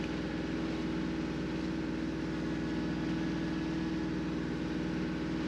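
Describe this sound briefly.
Sailboat's inboard engine running steadily, motoring the boat along in a flat calm, with water washing past the hull.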